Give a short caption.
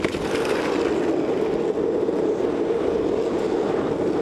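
Skateboard wheels rolling fast down an asphalt road: a steady roar with a constant hum and a fine crackle from the road surface.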